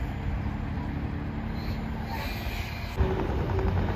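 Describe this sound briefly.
Diesel tractor-trailers on the move.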